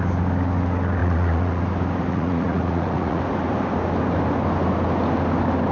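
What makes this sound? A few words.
engine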